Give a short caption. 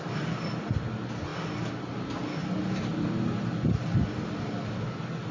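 A steady low hum of a running electric motor.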